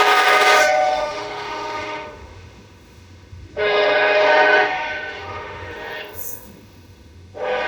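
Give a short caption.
Norfolk Southern freight locomotive's multi-chime air horn sounding four blasts, long, long, short, long: the standard warning for a grade crossing. A steady low rumble of the train runs underneath.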